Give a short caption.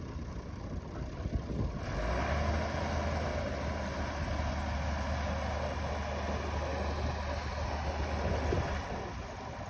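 Truck-mounted drilling rig's engine running steadily.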